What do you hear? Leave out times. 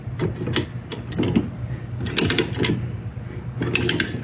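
Hand-operated ratcheting pipe threader being worked in strokes on a pipe held in a vise.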